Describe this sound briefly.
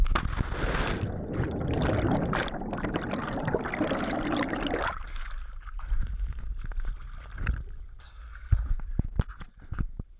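Jump from a cliff into a lake, heard from the jumper's own action camera. Air rushes over the microphone during the fall.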